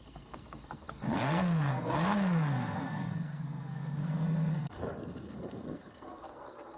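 Car engine revving: two quick blips up and down, then held at a steady high rev for about two seconds before cutting off suddenly, followed by a quieter rumble.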